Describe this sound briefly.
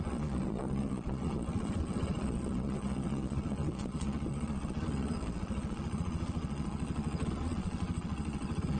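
Motorcycle engine running as the bike is ridden at low, steady revs, its note stepping up and down a few times.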